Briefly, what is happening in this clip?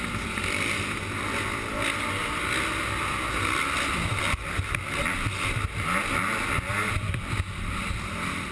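Dirt bike engine revving hard and falling back again and again as the bike races around the track, heard close up from a camera mounted on the bike, with occasional knocks from bumps.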